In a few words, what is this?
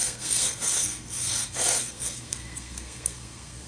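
pencil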